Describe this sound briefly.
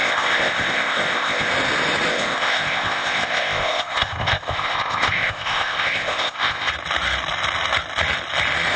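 Onboard sound of an HPI WR8 Flux brushless electric RC rally car driving, heard from a camera mounted on the car: a steady rush of wind and tyre noise, with a faint motor whine rising and falling as the car speeds up and slows.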